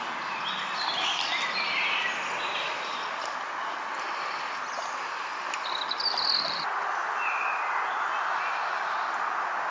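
Steady outdoor background hiss with birds chirping briefly a few times, around a second in, at about six and a half seconds, and near the end.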